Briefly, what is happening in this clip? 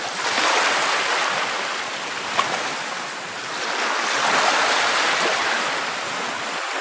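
Waves breaking on a beach.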